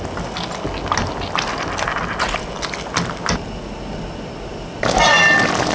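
Chicken and tomatoes simmering in a stainless-steel pot, with scattered small pops and bubbles. A louder, denser stretch starts shortly before the end.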